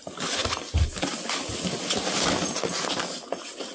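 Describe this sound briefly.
Irish terrier puppies scuffling in play: paws scrabbling and pattering on a rug, blankets and a fabric play tunnel. The result is a fairly quiet, continuous rustling broken by many irregular small knocks and thumps.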